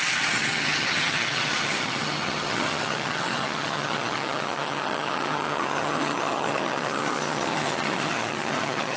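ATR 72 turboprop's engines and propellers running as the airliner rolls along the runway: a steady low drone with a propeller hum that grows louder about halfway through, then eases off.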